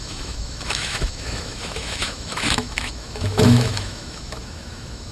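Someone moving through brush and leaf litter: a few scattered crunches and rustles, with a louder thump about three and a half seconds in.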